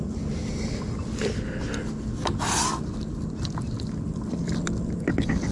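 Fishing pliers clicking and scraping as a hook is worked out of a small fish's mouth: a click and a brief scrape about halfway through, then a few sharp clicks near the end, over a steady low hum.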